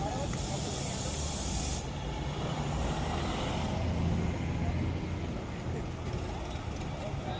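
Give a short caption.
A convoy of buses and trucks driving past close by, engines running.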